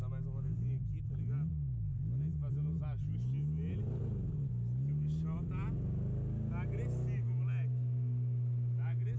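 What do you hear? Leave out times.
Chevette's engine heard from inside the cabin while the car is being driven, revving up and dropping back again and again through the gears.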